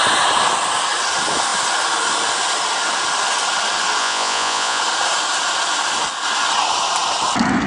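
Steady, loud rushing hiss of forced air blowing into a burning coal forge, the air blast feeding the fire.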